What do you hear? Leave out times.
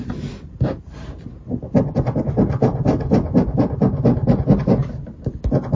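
A coin scraping the coating off paper Banco scratch cards in rapid back-and-forth strokes. The scraping comes in several spells broken by short pauses.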